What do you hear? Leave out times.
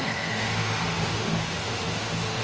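A steady low mechanical hum with an even background hiss, unchanging throughout.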